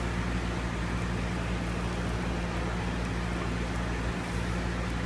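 A steady low hum with a hiss over it. No handling sound stands out above it.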